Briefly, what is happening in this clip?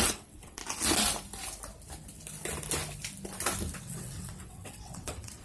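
Box cutter slicing through packing tape and cardboard on a taped-up parcel, with irregular scraping, ripping and knocking as the box is cut and handled.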